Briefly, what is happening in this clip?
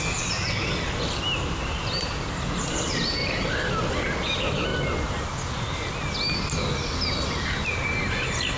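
Songbirds singing: many short, quick chirps and whistles, scattered throughout, over a steady low background noise.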